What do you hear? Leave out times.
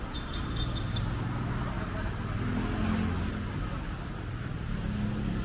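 City street traffic noise: a steady wash of cars running past.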